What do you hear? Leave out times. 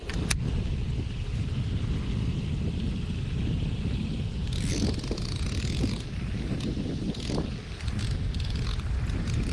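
Wind buffeting the microphone.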